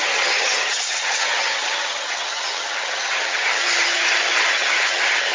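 Workshop ambience played back at eight times speed: a steady hiss, with faint short squeaks and clicks.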